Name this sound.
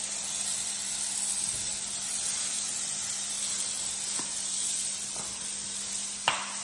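pump sprayer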